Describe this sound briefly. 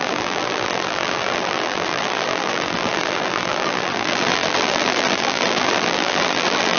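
Man-made whitewater rushing steadily down the concrete channels of a river rapids ride.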